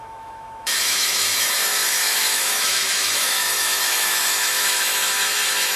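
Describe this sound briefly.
Power saws cutting a thin strip of hardwood-free light wood in turn: a sliding mitre saw makes a short cut and its blade winds down in a falling whine.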